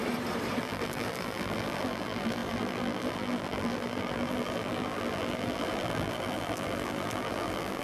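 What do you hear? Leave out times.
DR class 118 (V 180) diesel-hydraulic locomotive passing slowly at close range.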